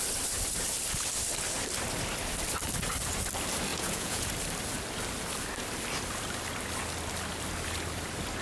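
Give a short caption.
Gray wolves barking and yipping.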